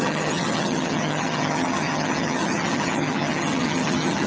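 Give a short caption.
Stainless-steel soybean dehulling machine running steadily with a loud, even motor hum.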